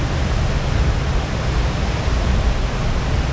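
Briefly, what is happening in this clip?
Escalator running, a steady rushing noise with a low hum.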